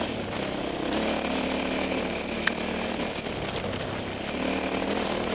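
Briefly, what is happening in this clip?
KTM 525 EXC four-stroke single-cylinder dirt-bike engine heard from on board, its revs rising and falling again and again as it is ridden along a rough trail. A few sharp clicks sound over it.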